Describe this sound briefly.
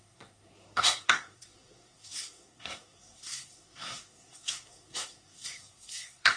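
Kitchen knife chopping fresh basil on a plastic cutting board.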